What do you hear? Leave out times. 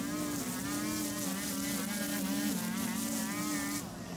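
Gas string trimmer engine running, its pitch rising and falling as it is throttled while cutting grass.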